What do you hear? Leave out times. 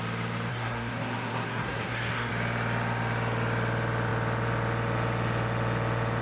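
Powertrac Euro 50 tractor's three-cylinder diesel engine running just after starting, first at its 700 rpm idle.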